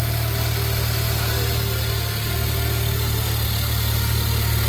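Honda Civic Type R FK8's turbocharged 2.0-litre four-cylinder idling steadily, with an upgraded RV6 turbo fitted.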